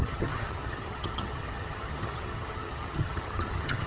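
Computer mouse clicking: two pairs of short clicks, one about a second in and one near the end, over faint low room hum.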